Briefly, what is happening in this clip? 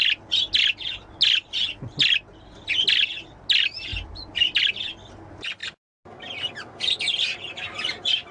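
Budgerigars chirping and chattering.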